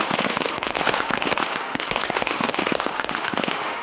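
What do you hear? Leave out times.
Many pistols firing at once along a firing line.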